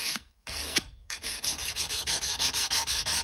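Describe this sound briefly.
Hand sanding of a steel cleaver blade with an abrasive sanding stick.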